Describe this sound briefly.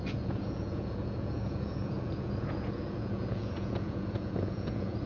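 Steady low background rumble with a faint constant hum, broken by a few light clicks and taps.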